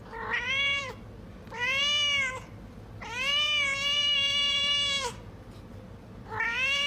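Domestic cat meowing four times with pauses between: a short meow, a second of medium length, a long drawn-out meow of about two seconds, and a fourth near the end.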